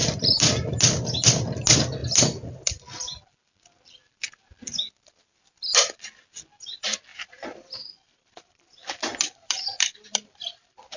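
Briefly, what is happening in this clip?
Knife cutting into the wooden splint screwed onto a cow's hoof.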